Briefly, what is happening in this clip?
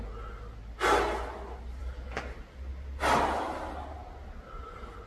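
A man breathing hard to catch his breath after a heavy dumbbell set.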